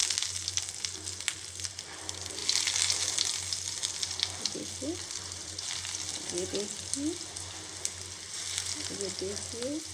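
Breadcrumb-coated bread rolls shallow-frying in hot mustard oil in a pan: a steady sizzle full of fine crackles. It swells louder about three seconds in and again near the end as more rolls go into the oil.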